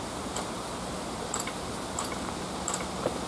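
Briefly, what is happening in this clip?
Irregular sharp clicks and ticks from the cable-operated mechanical level-crossing barrier gear as the barriers are wound up.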